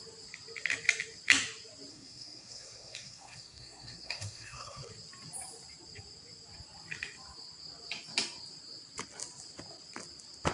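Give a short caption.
Crickets chirring steadily in a high, even band, with scattered light clicks and taps from a paintbrush dabbing paint onto pumpkin seeds glued to a board.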